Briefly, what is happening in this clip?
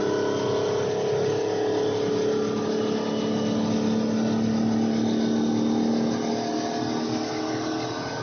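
GM Detroit Diesel 6V53 two-stroke V6 diesel pulling the Dodge 700 truck, heard from inside the cab. Its pitch climbs steadily.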